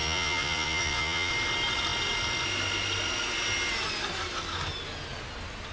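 Electric blender motor running with a steady high whine while blending a milkshake. About four seconds in it is switched off, and the whine falls in pitch as the motor winds down.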